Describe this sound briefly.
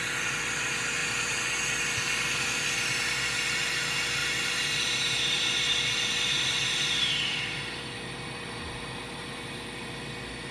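Steady rushing hiss of air in a hyperbaric oxygen chamber, with a faint steady hum underneath.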